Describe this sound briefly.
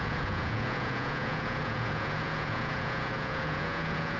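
Visitor 6 quadcopter's motors and propellers heard through its own onboard camera in flight: a loud, steady buzzing whine whose pitch wavers slightly up and down.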